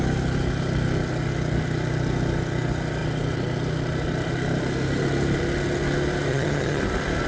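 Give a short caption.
ATV engine running steadily as it rides along.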